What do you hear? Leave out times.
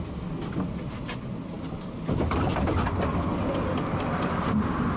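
Interior of an electric tram.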